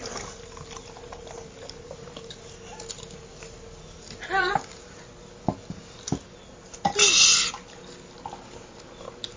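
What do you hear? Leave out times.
Scattered light clinks and taps of a fork and drinking glasses on a glass baking dish while children eat, over a faint steady hum.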